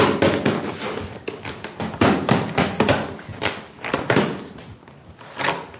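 Chestnut-wood splints clicking and knocking against each other as they are woven by hand into a basket. The knocks are irregular and sharp, and they thin out over the last couple of seconds.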